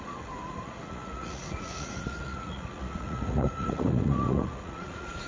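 Wind rumbling on the microphone of a camera being carried outdoors, swelling to a stronger gust about three and a half seconds in.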